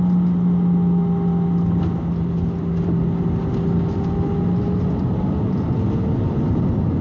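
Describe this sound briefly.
Airbus A319 cabin noise over the wing during the landing roll.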